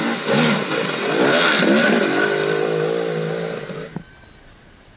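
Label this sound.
dirt bike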